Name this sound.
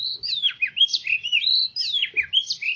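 magpie-robin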